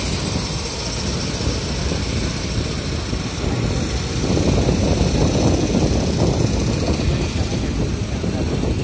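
City street traffic: cars and vans driving past close by, engines running and tyres on the road, a little louder about halfway through.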